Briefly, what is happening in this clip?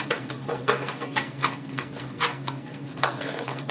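Shampoo-and-shower-gel slime being squished and kneaded between the fingers close to the microphone.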